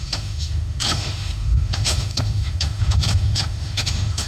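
Hoes chopping and scraping into dry field soil, several being worked at once: irregular short knocks and scrapes, over a low steady rumble.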